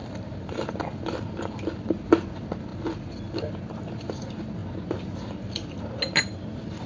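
Close-up chewing of a crispy pan-fried dumpling: a quick run of small crunches for the first few seconds, then a few scattered crunches near the end.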